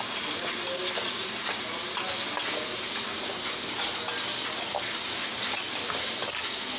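Wooden spoon stirring minced meat and diced potatoes in a hot stainless steel pan, with a steady sizzle and scattered clicks and scrapes of the spoon against the pan.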